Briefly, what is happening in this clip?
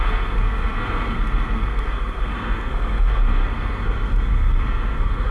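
Car driving at road speed, a steady low rumble of engine and tyres heard from inside the cabin, with an even hiss above it.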